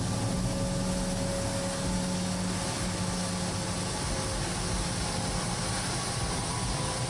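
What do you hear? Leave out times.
Twin-engine business jet taxiing, its rear-mounted jet engines running at low power: a steady, loud rumble with held tones over a broad rush of noise.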